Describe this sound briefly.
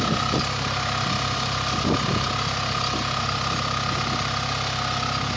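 Captain mini tractor engine running steadily.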